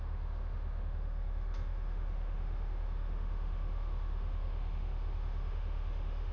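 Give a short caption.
Scania R440's 13-litre straight-six diesel running at idle, heard from inside the cab.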